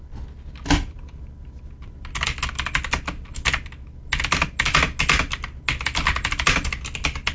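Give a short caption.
Fast typing on a budget RGB mechanical keyboard: a few lone key clicks.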